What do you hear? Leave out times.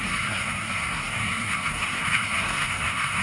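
Motorcycle engine running on the move, its revs rising and falling several times.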